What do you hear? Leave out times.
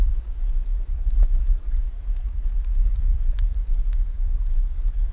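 Underwater noise heard through a waterproof camera housing while snorkeling: a steady low rumble of water moving around the camera, with scattered faint clicks.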